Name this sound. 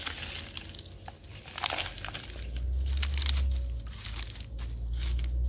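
potting substrate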